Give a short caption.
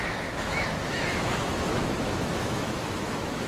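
Ocean surf washing steadily on a beach.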